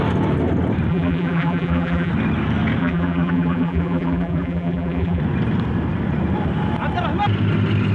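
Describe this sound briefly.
Tracked armored vehicles, M113 armored personnel carriers among them, driving in a column across the desert.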